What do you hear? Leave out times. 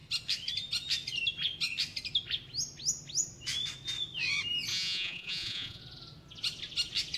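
Long-tailed shrike (cendet) singing nonstop.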